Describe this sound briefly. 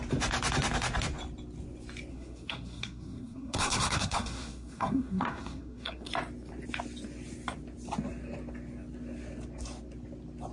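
Objects being handled by hand.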